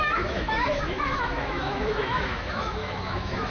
Xinzhuang Rd., Xinzhuang Dist., New Taipei City - SoundWalk
Xinzhuang District, New Taipei City, Taiwan, 1 November 2012, ~21:00